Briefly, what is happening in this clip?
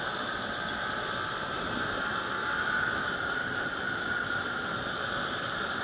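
Motorcycle engine running under way with wind noise rushing over the microphone; the engine note sags and swells.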